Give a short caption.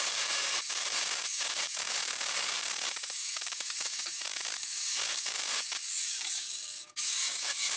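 Makita angle grinder dressing the edges of a sheet-metal dustpan: a rasping hiss of disc on metal in several passes that break off abruptly.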